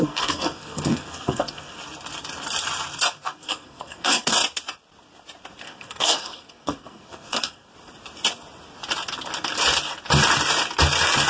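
Loose cardboard jigsaw puzzle pieces rustling and clicking against each other as hands break up and rake through the pile, in irregular bursts with quieter spells about halfway and louder, denser rustling near the end.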